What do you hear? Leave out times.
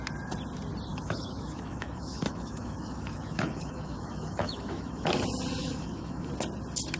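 Cadet's drill boots striking the ground while marching: about ten sharp knocks spaced irregularly over a steady low background hum.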